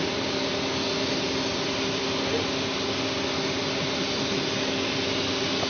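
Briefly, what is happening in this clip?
Trailing 47 class diesel-electric locomotive 4716 running at a constant engine speed, a steady multi-pitched hum over an even hiss from the moving train.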